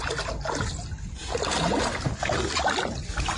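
Water splashing and sloshing at the surface beside a boat as a hooked Arctic char thrashes on the line.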